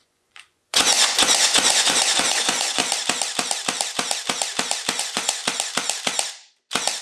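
Milwaukee M18 Fuel 18-gauge cordless brad nailer in bump-fire mode, shooting a rapid string of nails into a wooden board at about six shots a second for over five seconds, sinking each one. A brief scuffing noise follows near the end.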